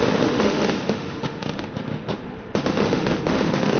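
Aerial fireworks going off: a loud burst right at the start, followed by dense rapid crackling from glittering stars. A second loud volley comes in about two and three-quarter seconds in, with more crackling after it.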